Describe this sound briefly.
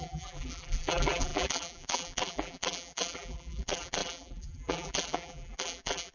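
Walther Q5 steel-frame pistol fired rapidly in a practical shooting stage: about eighteen sharp shots, many in quick pairs, with short breaks between target arrays.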